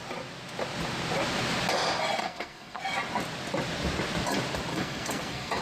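Steel pry bar knocking and scraping against the washing machine's sheet-metal bearing mount as it is levered to force the part off. Irregular metallic clanks and scrapes, the loudest a little over one and a half seconds in.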